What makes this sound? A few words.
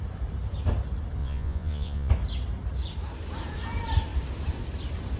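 bird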